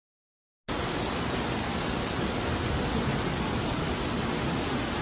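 Dead silence for about a second, then a heavy downpour starts abruptly: a loud, even hiss of rain.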